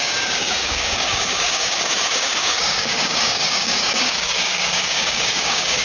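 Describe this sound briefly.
Spice and tomato masala in hot mustard oil sizzling and hissing with steam after a splash of water is added to the pan.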